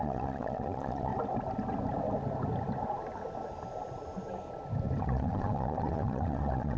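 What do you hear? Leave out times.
Scuba diver breathing through a regulator underwater: a short hissing inhale.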